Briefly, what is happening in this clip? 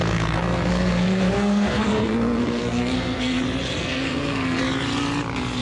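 Car engines revving hard, their pitch climbing and falling.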